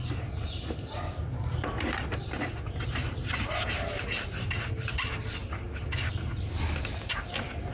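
Fingers rubbing and tapping a plastic grille panel, giving irregular clicks and short scrapes, over a steady low rumble.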